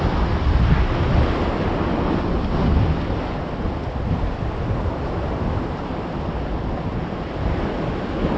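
Sea surf washing steadily against the rocks, with wind buffeting the microphone in low rumbling gusts.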